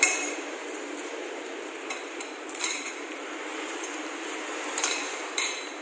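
Stainless-steel exhaust pipe clinking and knocking about four times as it is handled and unwrapped, the loudest knock just after the start.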